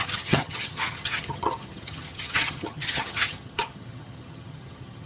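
Parchment paper rustling and crinkling in a series of short crackles as sticky ground-chicken crust mixture is handled and pulled off it by hand, stopping about four seconds in.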